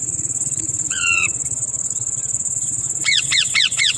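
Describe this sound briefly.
Crickets trilling in a steady high drone, with bird calls breaking in.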